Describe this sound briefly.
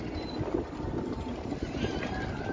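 Rumbling noise of a spinning Tornado fairground ride, heard from one of its tubs.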